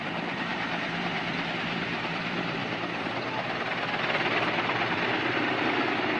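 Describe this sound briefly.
Erickson S-64 Air-Crane (Skycrane) heavy-lift helicopter climbing away from the lake after a water pickup, its snorkel hose hanging below.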